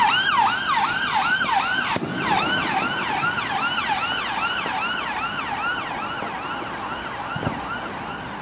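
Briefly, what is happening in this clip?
Emergency-vehicle sirens on a fast yelp.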